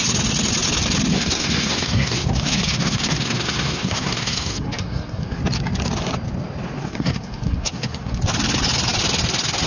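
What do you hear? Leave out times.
A strip of 320-grit abrasive belt pulled back and forth by hand around a steel John Deere hydraulic pump shaft, sanding out a nick.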